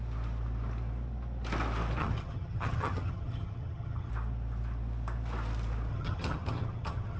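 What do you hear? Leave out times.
A heavy machine's engine running steadily while it pushes and grabs wood debris.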